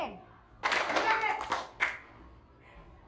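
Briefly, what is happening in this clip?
A group of schoolchildren answering short spoken commands in chorus.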